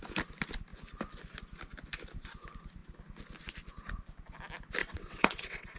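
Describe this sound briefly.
Small cardboard box being handled and opened by hand: a scattered run of light clicks, taps and rustles of card and packaging.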